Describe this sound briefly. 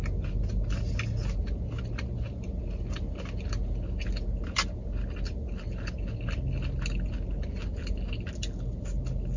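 Close-up chewing of sushi, with many small wet clicks and smacks of the mouth all the way through, over a steady low hum in the car cabin.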